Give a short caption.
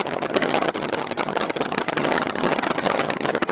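Steady rush of tyre and wind noise from a car driving along a road, with no engine note or other event standing out.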